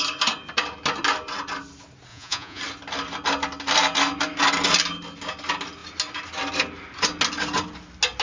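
Metal exhaust band clamp clinking, rattling and scraping against the exhaust pipe as it is fitted around it by hand, over a steady low hum.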